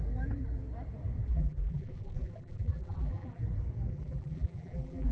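Scattered, indistinct voices over a steady low rumble.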